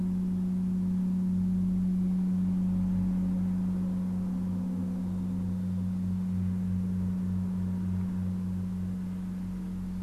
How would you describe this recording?
Inside the bell tower of the local church. The sound of the 4pm bells. Heinerscheid, Kirche, Glocken, Im Glockenturm der Ortskirche. Das Läuten der 4-Uhr-Glocken. Heinerscheid, église, cloches, A l’intérieur du clocher de l’église du village. Le son du carillon de 16h00. Project - Klangraum Our - topographic field recordings, sound objects and social ambiences